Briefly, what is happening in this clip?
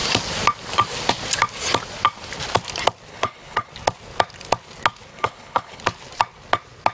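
Wooden pestle pounding red chillies in a wooden mortar.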